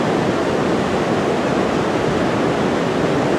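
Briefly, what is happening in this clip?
Steady rush of falling and running water from a small waterfall over a weir.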